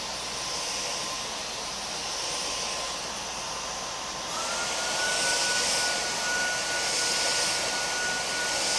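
Dyson Omni-Glide cordless stick vacuum running on normal power with a steady whine. About four and a half seconds in it is switched to max power: the motor's whine jumps higher in pitch and gets louder, then holds steady.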